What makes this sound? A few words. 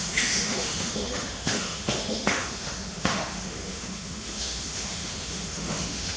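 ambience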